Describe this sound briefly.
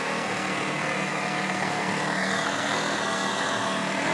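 Wards 7 hp outboard motor, an Eska-built unit with a Tecumseh two-stroke engine, being pull-started.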